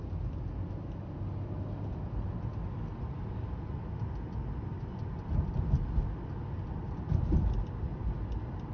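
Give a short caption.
Mercedes-Benz W124 coupe's M104 straight-six engine running steadily after a cold start, with a few brief louder swells.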